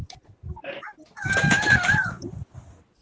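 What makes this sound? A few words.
rooster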